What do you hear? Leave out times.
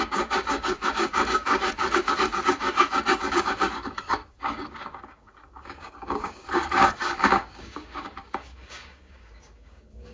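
Copper refrigerant tubing ends being scrubbed clean by hand with an abrasive, in several bouts of quick back-and-forth strokes with short pauses between: the copper is being cleaned before brazing.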